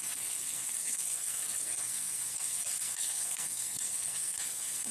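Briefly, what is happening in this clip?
Chopped onions, bell peppers and celery sizzling steadily in a stainless steel pot.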